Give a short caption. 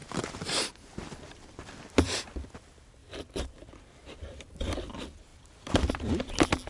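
Small pieces of wood being gathered and handled: irregular rustling and scraping, broken by scattered sharp clicks and snaps.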